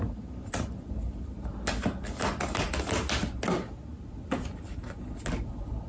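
Tarot cards being handled and laid down on a table: a run of light, irregular clicks and taps, several close together around the middle.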